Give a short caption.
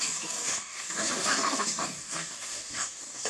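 A dog and a monkey fighting.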